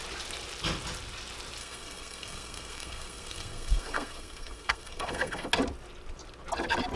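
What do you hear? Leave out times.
Walleye fillets sizzling in a frying pan on a gas burner.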